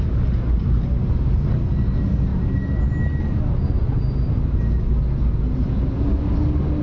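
Loud, steady city street traffic noise, a dense low rumble of passing vehicles.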